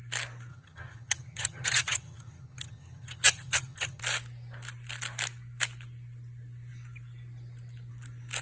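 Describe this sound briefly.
A plastic 4x4 speed cube being turned by hand.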